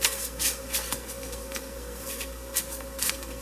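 Tarot deck being shuffled by hand: faint, irregular card flicks and slides, over a low steady hum.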